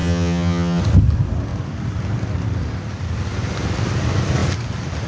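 Rain falling on a lake surface, an even hiss, with wind buffeting the microphone in a low rumble.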